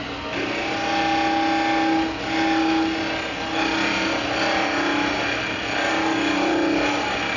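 Wood lathe running while a gouge shear-scrapes the spinning end of a small cocobolo piece: a steady hum under a scraping cut that swells and eases over several careful passes. This is the smoothing stage before sanding.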